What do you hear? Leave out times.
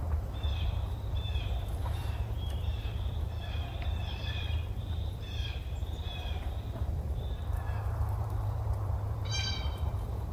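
Birds calling faintly: a run of high chirping notes.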